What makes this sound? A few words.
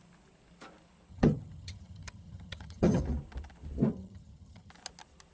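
drill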